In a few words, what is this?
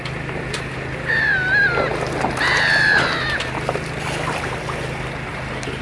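gull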